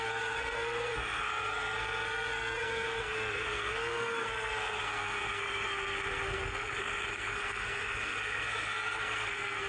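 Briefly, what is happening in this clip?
Sport-bike engine at racing revs heard from on board, over the rush of wind.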